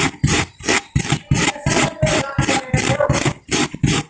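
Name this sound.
steel wool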